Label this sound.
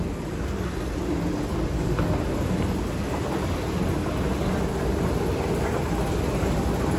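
escalator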